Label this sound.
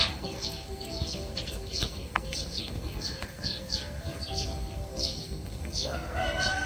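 rooster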